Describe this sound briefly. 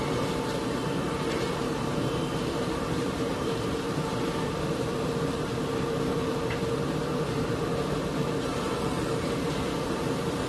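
Champ Fond spindle shaper with a power feeder running steadily while oak flooring boards are fed through it to cut a groove: a constant machine drone with a held tone.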